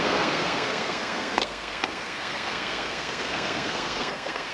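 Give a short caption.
Ocean surf washing onto a shore.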